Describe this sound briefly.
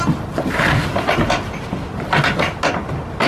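Young goats bleating in short wavering calls, several times, mixed with sharp knocks on the wooden barn floor.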